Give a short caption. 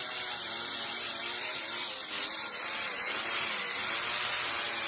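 Electric drill with a side handle boring a fixing hole into a ceramic-tiled wall, a steady high whirring noise.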